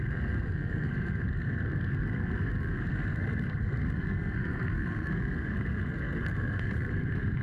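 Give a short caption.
Steady driving noise from a moving vehicle: constant road and engine rumble under a steady high whine.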